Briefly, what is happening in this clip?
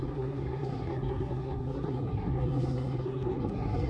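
Pond pump and filtration running: a faint, steady low hum. A few faint high chirps come and go over it.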